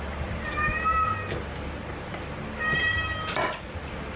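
A cat meowing twice, short high calls about a second apart from a sharp snap, with a sharp snap or crack, the loudest sound, shortly after the second meow and another near the end.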